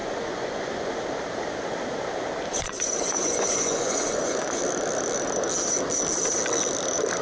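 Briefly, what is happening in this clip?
Steady rush of flowing water.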